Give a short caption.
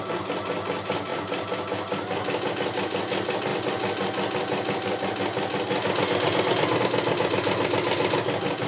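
CNY E960 computerized embroidery machine stitching a design, the needle running in a fast, even rhythm as the embroidery arm moves the hoop.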